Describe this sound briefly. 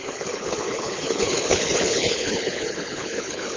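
Small electric motors and gearboxes of two RC 4x4 rock-crawler trucks whining as they drive over gravel, with a hiss of stones under the tyres.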